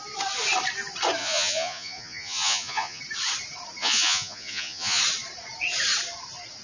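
Short breathy hissing sounds from a person, repeating about once or twice a second, one sharper and louder about halfway, with a small child's faint voice now and then.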